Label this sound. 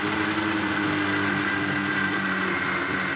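mixer grinder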